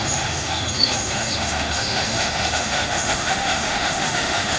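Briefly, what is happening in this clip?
Heavy road-construction machinery running steadily: a diesel engine drone under a rough, continuous grinding noise.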